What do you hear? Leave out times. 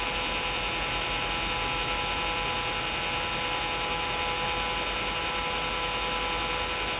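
Pan-tilt motor of a remote nest camera whining while the camera pans.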